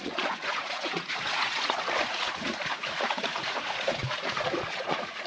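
Water splashing and trickling, a dense irregular spatter.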